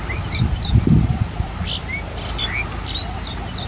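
Small birds chirping in quick, repeated short notes, over a low irregular rumble that swells about a second in.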